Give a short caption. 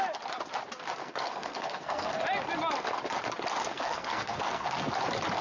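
A pack of Camargue horses' hooves clattering fast on an asphalt road, a dense run of rapid knocks, under the shouts of people running alongside.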